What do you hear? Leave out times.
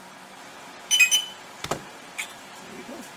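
Handling noises at a desk.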